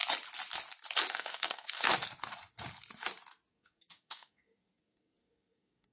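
Wrapper of an Upper Deck Goodwin Champions trading card pack being torn open and crinkled: dense crackling rustle for about three and a half seconds, then a few faint ticks as the cards are handled.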